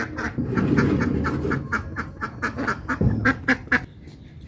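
Domestic birds calling in quick, repeated short notes, with a few sharper, louder calls shortly before the sound drops away near the end.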